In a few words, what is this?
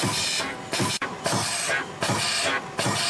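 spring forming machine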